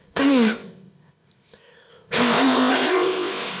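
A person blowing at a birthday-cake candle that is slow to go out: a short voiced puff about a third of a second in, then a long, hard blow of about a second and a half starting just past two seconds.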